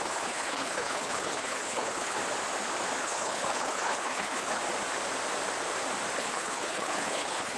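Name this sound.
stream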